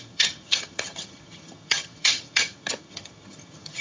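Deck of angel oracle cards being shuffled by hand: a string of about ten sharp card slaps at uneven intervals, with a short pause partway through.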